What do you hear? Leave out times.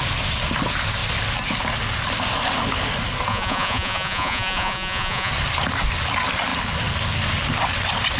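Metal spoon and spatula clinking and scraping against a wok and crab shells as cooked mud crabs and corn are tossed in butter sauce, with frequent short clicks over a steady sizzle and a low steady rumble underneath.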